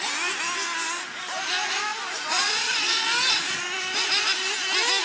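Several nitro RC buggies' small two-stroke glow engines buzzing at racing speed, their overlapping pitches rising and falling as they rev up and back off.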